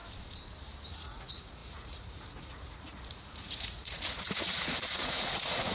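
A black dog plunging into a lake and splashing through the shallows. The splashing starts about halfway through, is loudest for about two seconds, then fades.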